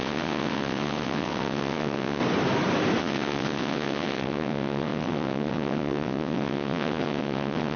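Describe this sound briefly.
Steady rushing noise of moving water and wind. It changes abruptly in level and tone several times.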